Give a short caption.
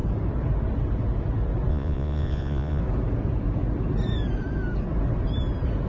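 A young kitten meowing in short, high calls, about five of them, each falling in pitch, over the steady low rumble of a moving car's cabin.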